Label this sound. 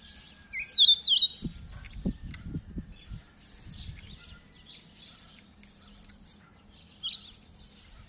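songbird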